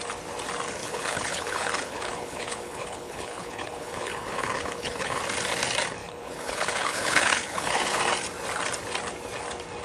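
Electric hand mixer with a wire whisk running steadily in a bowl of ricotta filling: a constant motor whine under the clatter and scrape of the whisk, swelling louder now and then as it is moved through the mixture.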